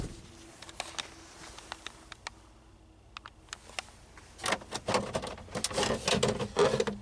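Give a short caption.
Scattered clicks and a thump of a car's plastic interior trim being handled.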